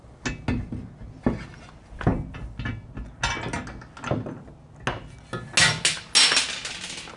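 Scattered metal clicks and knocks as a bolted-on steel door carrier is handled during removal, with two short, loud bursts from a cordless impact driver about two-thirds of the way through, backing out the mounting bolts.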